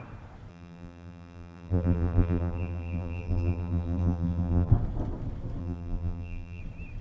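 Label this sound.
ambient noise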